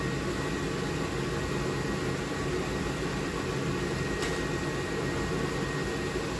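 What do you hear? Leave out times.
Steady fan noise and hum from a laser engraver's vent-hood exhaust fan, with an Ortur Laser Master 3 diode laser engraver running inside the enclosure.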